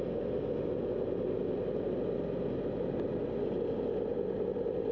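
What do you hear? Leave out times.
A steady engine drone with a few faint clicks.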